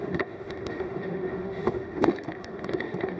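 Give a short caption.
Mountain bike rolling along a snowy, leaf-strewn dirt trail: steady tyre and drivetrain noise with a few sharp knocks and rattles over bumps.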